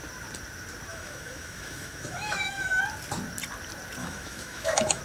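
A domestic cat meowing once, a short call about two and a half seconds in, with a briefer second call near the end.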